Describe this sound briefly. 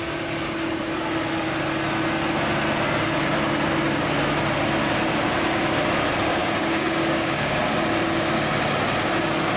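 Cat telehandler's diesel engine running under load with a steady whine as it pushes and drives over corn silage.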